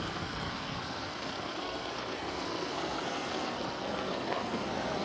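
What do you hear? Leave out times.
Road noise inside a moving car.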